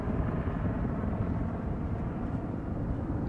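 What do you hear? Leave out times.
Bell 430 twin-turbine helicopter flying away, its rotor and engine noise fading steadily with distance.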